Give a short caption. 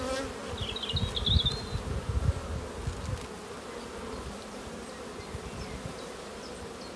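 Honeybees buzzing steadily around an open hive while its frames are lifted out.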